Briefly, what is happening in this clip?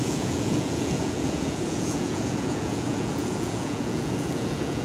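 KRL electric commuter train beside the station platform, giving a steady low rumble and hum.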